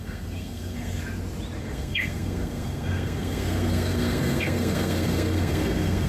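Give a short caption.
Red-whiskered bulbul calling.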